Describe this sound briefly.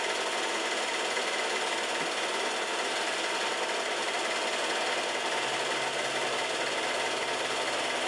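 A home-movie film projector running steadily, its mechanism making an even, unbroken mechanical noise.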